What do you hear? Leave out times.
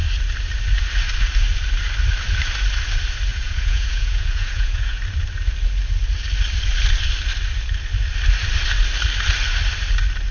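Skis scraping and hissing over packed snow, louder in surges, with a steady low rumble of wind buffeting the action camera's microphone.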